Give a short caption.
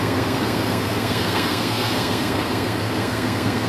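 Band sawmill running steadily, a continuous loud machine drone.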